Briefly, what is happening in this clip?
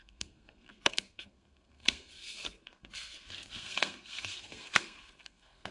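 A plastic CD jewel case being handled: sharp clicks and snaps of the hard plastic.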